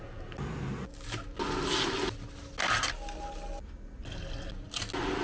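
Kitchen sounds in quick succession: water pouring from a kettle onto noodles in a bowl, then food being handled, with one sharp knock about two and a half seconds in.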